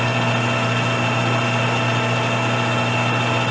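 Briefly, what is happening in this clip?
Metal lathe running steadily with its chuck spinning during a thread-cutting pass, a constant hum with several fixed whining tones from the motor and gearing.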